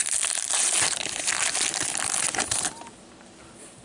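Crinkling of a plastic-foil O-Pee-Chee hockey card pack wrapper being handled, a dense rapid crackle that stops about three seconds in.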